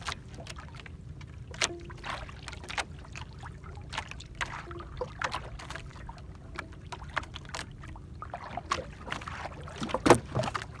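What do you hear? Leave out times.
Steady low rumble of wind and sea around a small outrigger boat, with scattered light clicks and knocks as a longline hook is worked out of a freshly caught fish.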